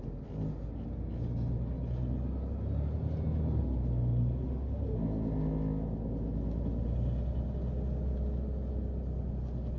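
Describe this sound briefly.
Volvo B7RLE bus's six-cylinder diesel engine pulling away and accelerating, its note climbing.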